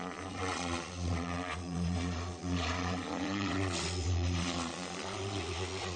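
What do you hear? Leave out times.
Blade Fusion 550 electric RC helicopter in flight: the main rotor and motor whine.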